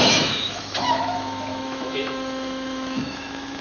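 Leg-strength test rig in a sports lab worked by a rider pushing with both legs. It gives a short loud rush of noise as the push starts, then a steady electric machine hum for about two seconds that cuts off near the end.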